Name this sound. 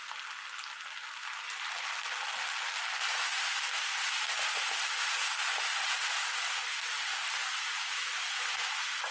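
frying onions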